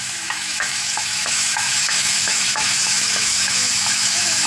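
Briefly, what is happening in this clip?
Butter sizzling as it melts in a hot nonstick wok, a steady frying hiss.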